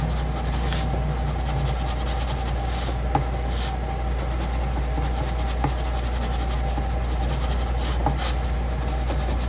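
Pink Crayola wax crayon rubbing back and forth on paper as an area is coloured in: faint scratchy strokes. A steady low hum sits underneath.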